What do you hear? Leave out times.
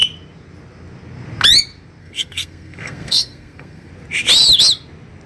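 A pied starling (jalak suren) calling over and over: loud, short whistles and harsh notes that glide sharply up and down, coming in quick clusters.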